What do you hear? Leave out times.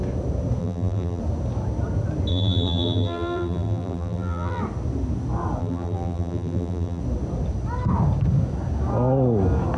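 Stadium ambience at a soccer match.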